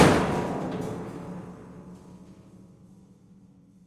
Piano Destruction - Crash
A partially destroyed piano pushed over and crashing to the ground. The recording is a little clipped/overloaded at the start but this is not terribly audible so the sound should still be useful. Recorded in 2001.
splintering, snap, keyboard, crash, smash, destruction, crack